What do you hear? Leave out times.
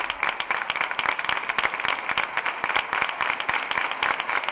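A large crowd applauding steadily, with many hands clapping densely and continuously.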